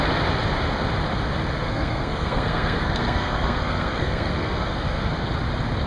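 Steady wash of wind and calm, rippling water, with wind rumbling on the microphone.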